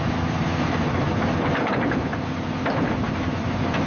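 Excavator's diesel engine running steadily under load, with rock and rubble clattering a few times as the bucket digs into the pile, most around the middle.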